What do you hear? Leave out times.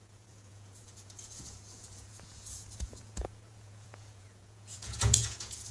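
Cats' claws pawing at a door gap.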